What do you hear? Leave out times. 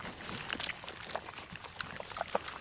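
Macaque vocalising.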